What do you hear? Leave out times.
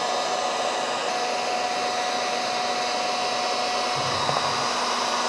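Electric heat gun blowing steadily while shrinking heat-shrink tubing over a speaker cable's Y-joint.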